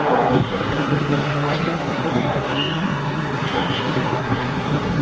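WDP4 diesel locomotive's EMD 16-cylinder two-stroke engine running steadily as it approaches hauling a train, with a brief chord-like horn blast at the very start.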